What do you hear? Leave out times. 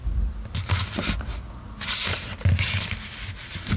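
Hands handling sheets of kraft paper with a dry, papery rustle.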